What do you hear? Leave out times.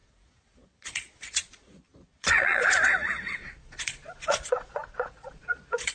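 Sharp plastic clicks of an extending crocodile grabber toy snapping its jaws.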